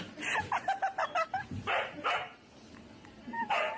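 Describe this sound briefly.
Siberian husky barking.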